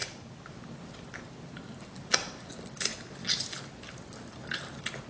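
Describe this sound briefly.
A child chewing a fresh piece of bubble gum: faint, irregular wet clicks and smacks of the mouth.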